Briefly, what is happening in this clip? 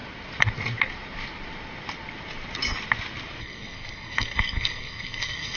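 Irregular clicks and knocks from a climber's metal gear and rope, mixed with the rustle of dry leaves and branches being pushed through.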